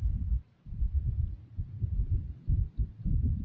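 Wind gusting across the camera microphone: irregular low buffeting that swells and drops in gusts several times.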